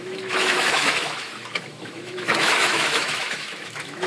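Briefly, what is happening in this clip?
Waveforce 14 kg top-loading washing machine agitating a load of jeans in water.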